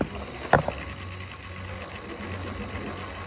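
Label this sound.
hand tool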